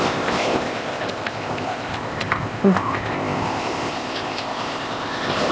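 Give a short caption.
Lake waves breaking and washing over a pebble shore, with wind buffeting the microphone.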